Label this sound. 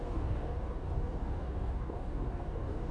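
diesel engine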